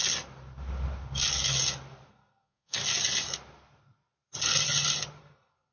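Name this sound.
welding arc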